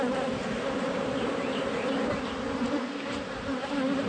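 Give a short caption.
Honeybees buzzing around an open hive: a steady, dense hum of many bees in the air.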